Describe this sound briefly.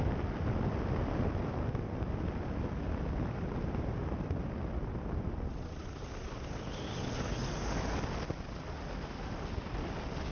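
Honda Varadero motorcycle riding steadily along a gravel road: engine and tyres on gravel under a loud rush of wind over the microphone. A thin high whistle comes and goes.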